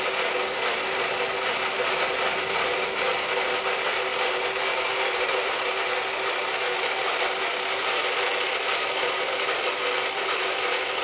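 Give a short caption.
Battery-powered mini whack-a-gator toy running, its small motor and plastic gears whirring and ratcheting steadily as they drive the pop-up gators.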